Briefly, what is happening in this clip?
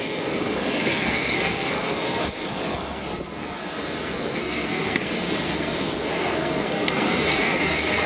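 Boeing 777-200LR's GE90 turbofans at taxi idle as the airliner rolls past, a steady rush with a thin high whine that grows gradually louder as the engine comes by.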